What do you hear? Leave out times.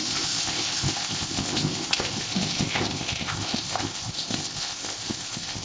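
Green eggplant slices sizzling in hot oil in a frying pan: a steady crackling hiss. Light scrapes and clicks come from a wooden spatula and a metal slotted spoon working against the pan as the slices are scooped out to drain.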